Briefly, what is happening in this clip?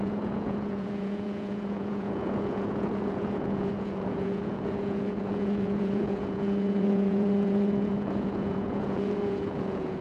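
RC plane's motor and propeller running in flight, heard from the plane itself.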